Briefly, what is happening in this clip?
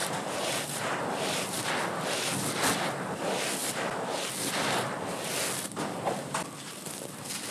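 Bare hands digging into, scooping and squeezing loose gritty cement powder and crumbled cement: a continuous dense crunching and rustling full of small crackles.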